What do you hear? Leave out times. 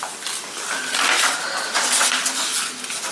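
Sheets of paper being handled and pressed on a table: intermittent crinkling and rustling.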